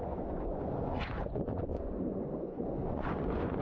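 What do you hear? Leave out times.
Rushing and splashing seawater and surf heard on a GoPro action camera held at water level while surfing, with wind buffeting its microphone. Loud throughout.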